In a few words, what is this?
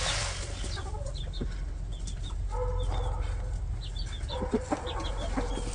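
chicken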